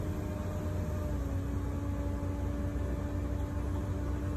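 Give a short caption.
Bus heard from inside the passenger cabin while driving.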